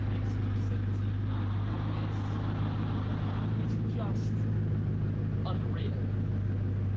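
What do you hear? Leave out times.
Bugatti Chiron's quad-turbocharged 8.0-litre W16 engine idling with a steady low drone, heard from the driver's seat.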